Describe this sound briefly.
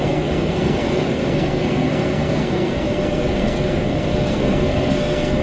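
Inside a moving city bus: the steady running noise of the bus.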